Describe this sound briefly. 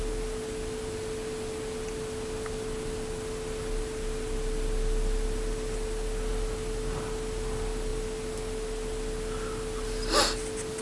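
A steady hum at one pitch.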